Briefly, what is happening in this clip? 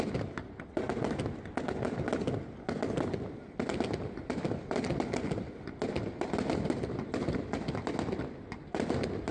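Aerial fireworks display.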